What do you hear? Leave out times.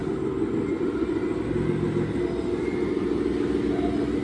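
Radio-controlled scale Volvo articulated dump truck driving on a tiled floor: a steady mechanical hum from its drive, getting slightly louder as it comes closer.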